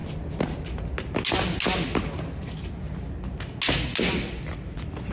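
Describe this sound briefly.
Shinai strikes in kendo basic striking practice: about six sharp cracks of a shinai hitting a held shinai, coming in quick pairs and threes.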